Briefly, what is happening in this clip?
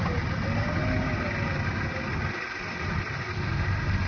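Diesel engine of a JCB 3DX backhoe loader running steadily as it works, alongside a tipper truck.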